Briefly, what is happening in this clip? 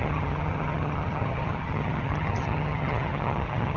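Steady drone of a 1969 Cessna 150J's engine and propeller in cruise flight, heard inside the cabin, with a strong low hum and no change in pitch.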